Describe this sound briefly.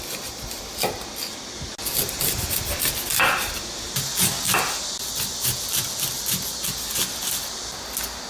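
Kitchen knife slicing kernels off a supersweet corn cob on a wooden cutting board.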